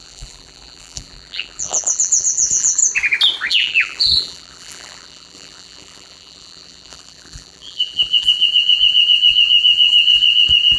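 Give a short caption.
Nightingale singing at night in separate phrases with pauses between them. It opens with a run of repeated whistled notes that breaks into a loud, fast trill, and the last phrase is a long rapid trill of evenly repeated notes.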